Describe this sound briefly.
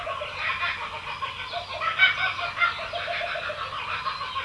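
Laughing kookaburra call.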